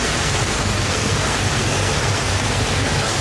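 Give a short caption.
Steady rush of running water from a garden water feature.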